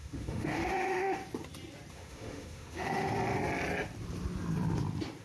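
Amingad sheep bleating: two long, loud bleats about two seconds apart, followed by a softer sound.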